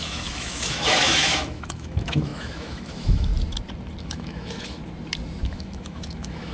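Water hissing from a hose spray nozzle onto a fish on a cleaning table, with a harder burst about a second in before it cuts off. After that come a few low thumps and light ticks as the fish is handled and cut with a fillet knife.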